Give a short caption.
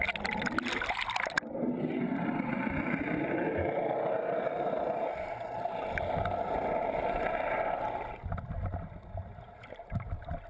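Muffled rush of water and bubbles streaming past an underwater camera housing beside a moving boat, with a few sharp knocks against the housing.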